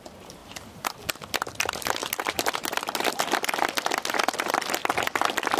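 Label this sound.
crowd applause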